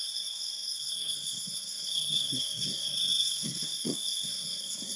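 Night chorus of crickets and other insects: several steady high trills, one of them pulsing, with soft low thumps and rustling in the middle.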